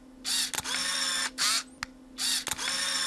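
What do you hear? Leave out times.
Camera lens autofocus motor running after autofocus is triggered from the phone app.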